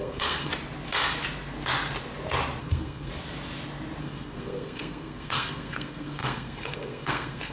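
Playing cards being dealt one at a time onto a table mat, each landing with a crisp slap. Five cards in an even rhythm of a little under a second apart, a pause of about three seconds, then five more.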